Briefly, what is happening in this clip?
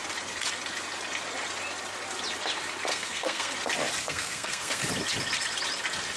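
Chickens clucking, with wing flaps and scattered clicks and rustles over a steady hiss.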